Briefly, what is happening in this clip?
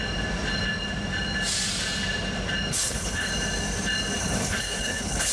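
Norfolk Southern diesel locomotive's air horn sounding for a grade crossing in three long blasts.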